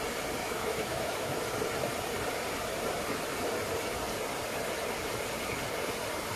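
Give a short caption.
A steady, even hiss that does not change in level.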